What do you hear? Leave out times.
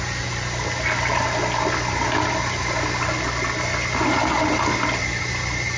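1984 Mansfield Imperial toilet finishing its flush.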